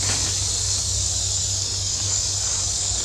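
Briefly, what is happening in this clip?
Steady high-pitched drone of an insect chorus, with a few faint brief rustles of dry leaves as young macaques scuffle on the forest floor.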